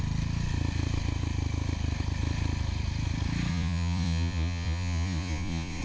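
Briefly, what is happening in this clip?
Dual-sport motorcycle engine running under throttle, heard from the bike itself.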